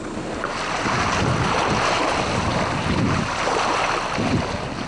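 Wind buffeting the microphone in gusts over a steady rush of sea water along a rocky shore.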